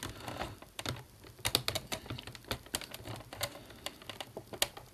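Hard plastic toy parts handled and pressed together by hand: scattered light clicks and taps as a brittle plastic piece is worked into its latching slot.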